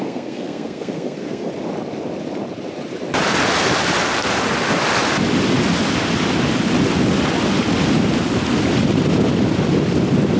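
Wind buffeting the microphone over water rushing past the hull of a yacht under way. The sound shifts abruptly about three seconds in and grows louder and heavier in the second half.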